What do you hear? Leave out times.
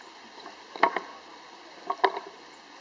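Rock knocking against a stone slab as a gelada shifts it.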